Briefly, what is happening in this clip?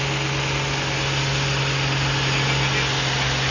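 Farm stock diesel tractor engine pulling a weight-transfer sled, running at a steady, unchanging pitch under load.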